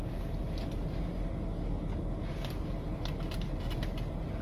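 Eating in a car: a few short crackly clicks from biting and chewing a crispy fried roll in a paper wrapper, most of them in the second half, over a steady low hum of the car interior.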